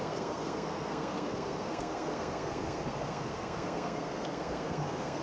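Steady rush of creek water running over rocks.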